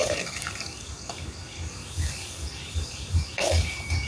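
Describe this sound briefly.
A metal ladle scooping curry and clinking against a heavy black cooking pot and a ceramic serving bowl.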